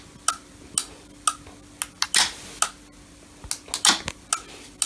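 Sharp mechanical clicks of a remote-operated van deadbolt being worked, about two a second, with three longer, louder clunks among them, over a faint steady hum.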